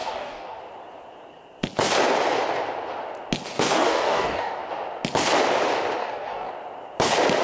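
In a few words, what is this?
firework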